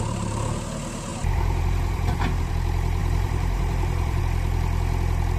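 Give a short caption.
Heavy engine idling steadily, an engine sound laid over plastic toy vehicles that make no engine sound of their own.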